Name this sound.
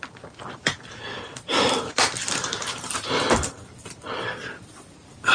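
breathing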